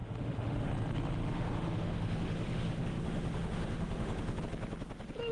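Helicopter rotor chopping steadily, fading in at the start.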